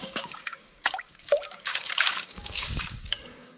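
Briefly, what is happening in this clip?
Water sloshing and splashing as a cooking pot is dipped into a shallow trickling creek and filled, with a few sharp knocks in between.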